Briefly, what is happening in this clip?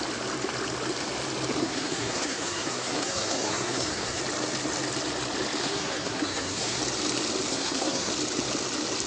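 Water rushing steadily out of a concrete outlet into a river, churning where it meets the river.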